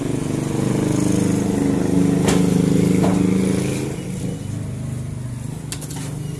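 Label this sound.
stone blocks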